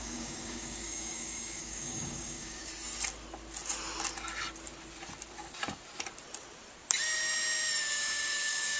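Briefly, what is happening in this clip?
3Doodler 3D pen running with a steady high-pitched motor whine while it extrudes plastic.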